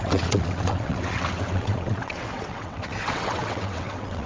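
Motorboat underway: a steady low engine hum with wind buffeting the microphone and water rushing past the hull.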